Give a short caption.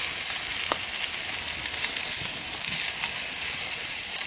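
Meat frying in a pan over a Swedish fire log, a split log burning from the inside: a steady high sizzle with scattered crackles.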